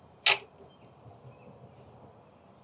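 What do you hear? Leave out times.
Sparse sharp clicks and light clinks of small valve parts being picked out of the brass manifold of a AAA triplex pressure washer pump: about five separate clicks.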